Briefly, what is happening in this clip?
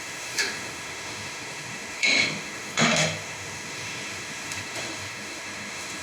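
A metal utensil knocking against a stainless-steel pot a few times as fried chebakia are turned in honey.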